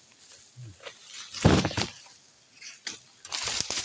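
Footsteps and rustling through leaf litter and fallen bamboo: a heavy thump about one and a half seconds in, then a run of dry crackling near the end.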